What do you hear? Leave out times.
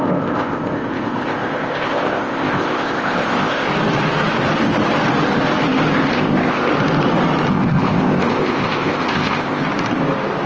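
Model railway train running along the track towards the microphone: a steady rolling noise of wheels on rails that grows gradually louder as it approaches.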